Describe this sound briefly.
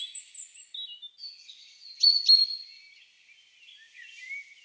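Wild songbirds chirping and twittering in short, quick phrases throughout.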